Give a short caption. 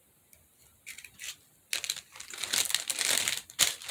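Clear plastic bag and thin nail-art transfer foils crinkling as they are handled, in two long stretches with a quieter spell between.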